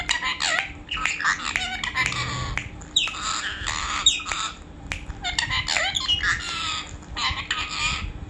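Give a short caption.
Indian ringneck parakeet chattering and squawking in quick short bursts, with gliding squeaks.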